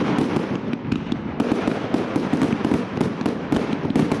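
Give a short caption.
Professional fireworks display: a continuous barrage of rapid, overlapping bangs and crackling from aerial shells and cakes bursting.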